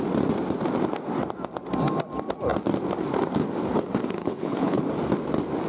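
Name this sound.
fireworks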